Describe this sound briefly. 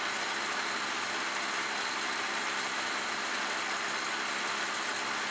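A homemade alternator test bench running steadily: a 3000 rpm motor spins a repaired Renault alternator through a V-belt, and the alternator is charging at about 14 volts.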